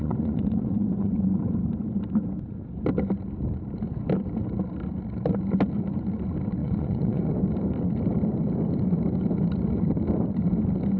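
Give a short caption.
Bicycle riding over a muddy dirt path, picked up by a mounted action camera: a steady rumble of tyres and frame vibration.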